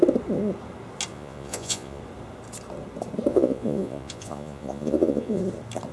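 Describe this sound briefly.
Homing pigeon cooing.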